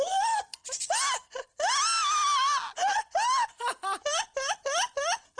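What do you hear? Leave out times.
A woman laughing hard in loud, high-pitched bursts.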